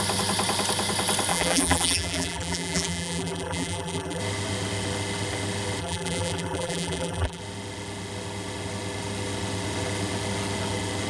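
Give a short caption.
Bench drill running with a 22 mm carbide-tipped (TCT) hole saw cutting through 5 mm angle iron.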